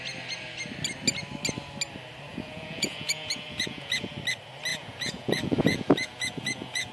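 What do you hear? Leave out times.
Kiewiets (lapwings) calling in alarm.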